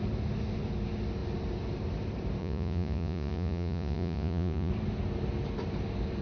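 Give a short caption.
Steady drone of a 2011 Gillig Advantage transit bus cruising at speed, heard from inside the cabin: engine and drivetrain hum over a constant rumble of tyre and road noise.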